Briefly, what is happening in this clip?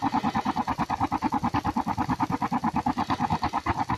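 Portable butane-cartridge gas heater's ceramic burner spluttering in rapid, steady pulses.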